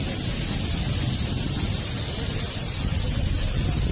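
Wind buffeting the microphone: a steady, loud rushing noise with a low, irregular rumble.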